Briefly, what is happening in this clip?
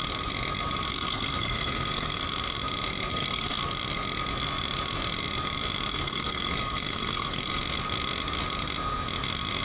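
Toshiba MK2326FC 2.5-inch three-platter hard drive seeking under a test pattern: rapid clicking and chattering from the head actuator over the steady whine of the spinning platters.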